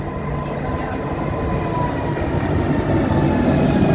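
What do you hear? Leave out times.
Electric passenger train running alongside a station platform: a steady rumble that grows louder, with faint whining tones that drift slowly downward in pitch.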